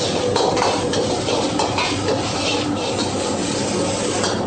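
Chicken pieces sizzling as they are stir-fried and tossed in a wok, with scraping and knocking of the metal ladle against the pan.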